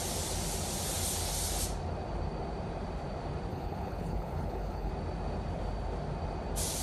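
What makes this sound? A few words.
spray gun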